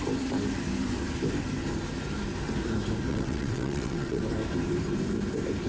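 A voice message playing back from a phone: a person's voice, muffled and muddy, over a low steady rumble.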